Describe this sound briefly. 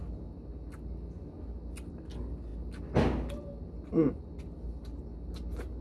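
Eating by hand with the mouth close to the microphone: chewing and lip-smacking clicks over a low steady hum.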